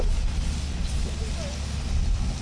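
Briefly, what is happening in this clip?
Outdoor background noise.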